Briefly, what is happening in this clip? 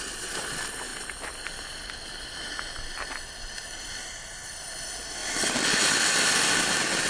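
Weco 'Happy Hilde' ground fountain (a small youth-grade firework) burning with a continuous hiss.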